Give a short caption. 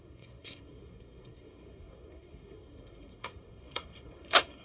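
Light plastic clicks and taps from handling a miniature toy kitchen: the tiny toy microwave door snapping shut and a small toy pan being set down, five separate ticks with the last the loudest.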